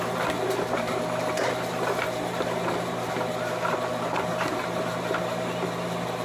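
A stirring utensil scraping and tapping in a bowl of glue and food-colouring slime mixture, giving faint, irregular small clicks, with one sharper tap about a second in, over a low steady hum.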